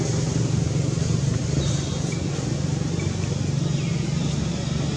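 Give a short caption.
A motor engine running steadily with a low, evenly pulsing hum.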